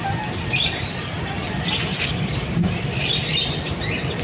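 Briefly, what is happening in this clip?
Outdoor ambience of birds chirping and calling again and again, with a few longer drawn-out calls, over a steady high-pitched insect drone.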